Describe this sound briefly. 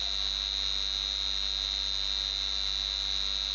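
Steady electrical hum from the sound system: a constant high-pitched whine over a low mains hum, unchanging throughout.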